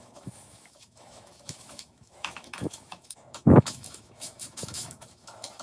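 Light clicks and knocks of a hand-held socket driver and metal parts being handled while the speedometer is unbolted from a dirt bike's handlebar mount. A few louder knocks come about two and a half, three and a half and five and a half seconds in.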